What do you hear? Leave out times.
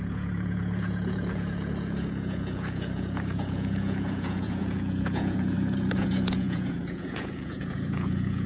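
International WorkStar 7300 truck's diesel engine idling steadily.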